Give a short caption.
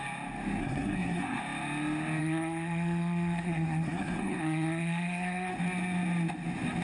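Vintage open-cockpit race car's engine at full racing speed, heard from the cockpit.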